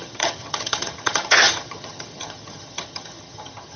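A hand screwdriver clicking and scraping as it turns the wing-mounting screws into a foam RC plane wing: a quick run of small clicks, one louder scrape a little over a second in, then only faint ticks.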